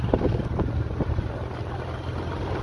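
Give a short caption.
Boda boda motorcycle taxi engine running with a steady low hum as it rides.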